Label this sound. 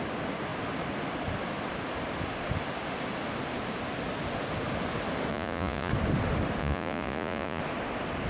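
ocean waves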